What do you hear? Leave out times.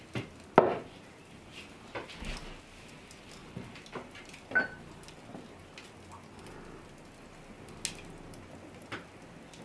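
Earthenware and kitchenware being handled and set down: scattered knocks and clinks, a few ringing briefly.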